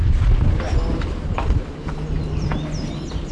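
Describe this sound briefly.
Irregular footsteps on a hard floor as people walk out through a doorway, with group voices in the background.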